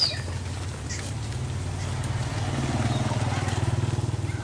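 Outdoor ambience: a low engine hum that swells and fades in the middle, and a short high chirp from a bird near the start.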